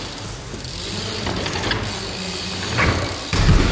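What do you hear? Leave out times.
BMX bike rolling and coasting on skatepark ramps, the rear hub's freewheel ratchet clicking.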